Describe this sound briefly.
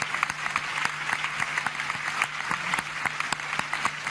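Large crowd applauding, a dense and sustained clapping that goes on without a break, with a steady low hum underneath.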